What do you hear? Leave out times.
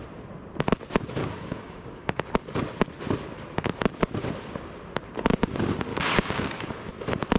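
Professional fireworks display: a fast stream of shell launches and bursts, the bangs coming close together.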